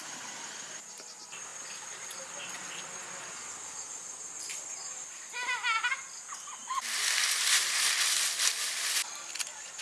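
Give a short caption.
Insects chirping in a steady, high, unbroken tone.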